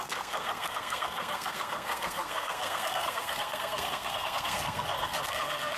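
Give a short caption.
Axial SCX10 RC crawler's electric motor and geartrain whining as it drives over sand and rock, the pitch shifting a little with throttle, with a few sharp knocks from the chassis and tyres.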